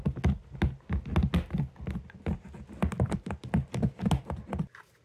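A large-breed puppy gnawing on the edge of a clear plastic clothes storage case: quick irregular clacks and scrapes of teeth on hard plastic, stopping about five seconds in. The pup is teething, and growing teeth may be making its mouth itchy.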